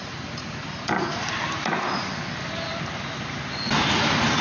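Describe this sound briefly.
Meat cleaver chopping pork ribs on a wooden chopping block: scattered sharp knocks, one or a few at a time.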